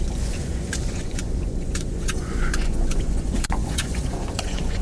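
Steady low rumble of a charter boat's engine, with irregular sharp clicks and taps from fishing tackle being handled: a rod and baitcasting reel being worked over the rail to clear a tail-wrapped jig.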